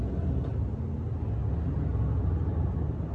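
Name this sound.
metal parts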